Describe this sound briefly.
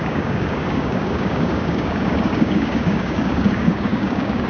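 Shallow river rushing over bedrock and pouring through a bamboo fish trap.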